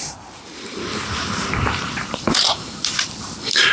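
Handling noise from a camera on a tripod being adjusted: soft rustling with a few sharp clicks in the second half.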